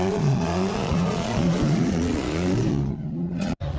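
A car engine revving hard, its pitch rising and falling repeatedly. It drops away about three seconds in, and the sound cuts off abruptly just before the end.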